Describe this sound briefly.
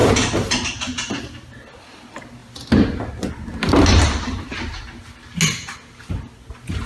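Interior house doors being handled: about six separate knocks and thumps.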